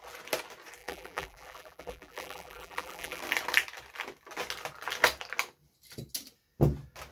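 Clear plastic blister packaging crackling and clicking as a toy car is prised out of its tray with pliers, a run of irregular clicks and crinkles. A dull knock near the end.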